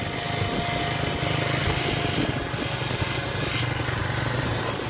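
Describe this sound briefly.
Motorcycle riding along a road at speed: steady engine running mixed with wind rushing over the microphone.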